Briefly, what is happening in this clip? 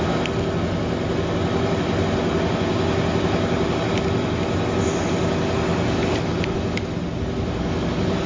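Diesel locomotive hauling a passenger train away from a station, its engine running with a steady hum.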